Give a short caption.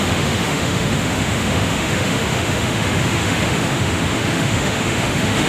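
Steady rush of a wide river below a dam, with small waves washing and splashing against the rocky bank, and some wind on the microphone.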